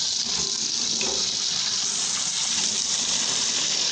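Kitchen tap running steadily into a stainless steel pot holding two eggs, filling it with water.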